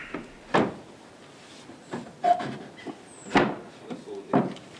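Wooden wall boards knocking against each other and the frame as they are set into place by hand: a series of sharp wooden knocks, about one a second, the loudest about three and a half seconds in.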